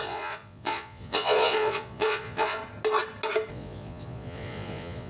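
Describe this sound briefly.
Metal spoon scraping and knocking against a nonstick frying pan and a ceramic plate while cooked food is scooped out.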